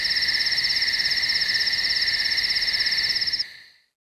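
Cricket trill: a steady, fast-pulsing high chirring that cuts off suddenly near the end, leaving silence.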